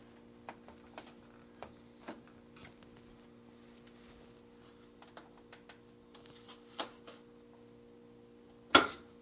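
Small clicks and taps of a plastic freezer-drawer stop being worked loose from its locking tab and pulled off the drawer rail. There is a scattering of light clicks early, then a sharper click near the end, over a faint steady hum.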